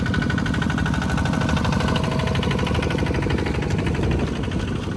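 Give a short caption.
Single-cylinder diesel engines of two-wheel walking tractors chugging under load as they haul trailers of rice sacks through deep mud. The sound is a rapid, steady knocking.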